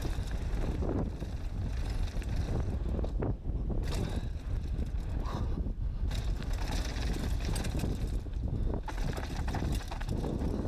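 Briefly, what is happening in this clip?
Mountain bike descending a gravel downhill trail, with tyres crunching over loose stones and the bike rattling over bumps. Wind rushes against the action camera's microphone.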